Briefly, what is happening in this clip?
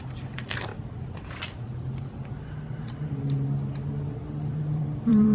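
Sticker sheet and backing paper rustling, with small clicks as stickers are peeled and pressed down.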